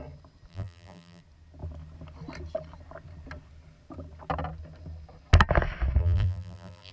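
Knocks and bumps of handling against a plastic fishing kayak over a steady low rumble of wind and water on an action camera, as a small shark is lifted aboard. A loud, short rush like a splash comes near five and a half seconds in.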